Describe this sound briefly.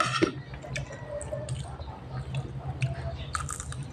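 A child slurping and chewing pancit canton instant noodles: wet sucking bursts with short clicks of spoon and fork against the plate.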